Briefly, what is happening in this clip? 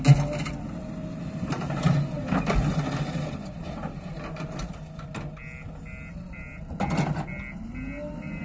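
JCB backhoe loader's diesel engine revving and easing under load as its front bucket pushes and spreads loose gravel, with stones clattering and scraping.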